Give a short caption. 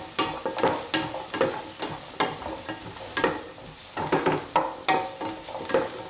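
Sliced onions, shallots, dried red chillies, ginger and garlic sizzling in hot oil in a pan while a spatula stirs them, with frequent sharp scrapes and clicks of the spatula against the pan.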